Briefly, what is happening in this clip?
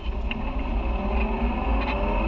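Side-by-side UTV engine pulling away and gathering speed.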